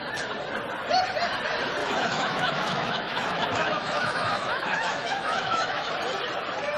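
Studio audience laughing, a sustained wave of laughter from many people.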